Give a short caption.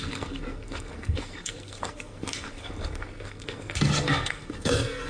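Close-up eating sounds of two people chewing rice and curry, with irregular wet smacks and clicks.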